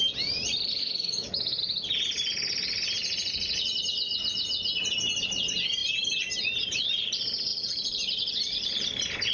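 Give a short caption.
Canaries singing: long, rapid trills and chirps, one run of repeated notes following another without a break.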